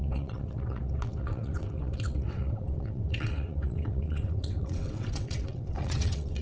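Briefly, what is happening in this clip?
Close-miked chewing of a mouthful of soft scrambled eggs: a steady run of small wet clicks and smacks from the mouth, over a low steady hum.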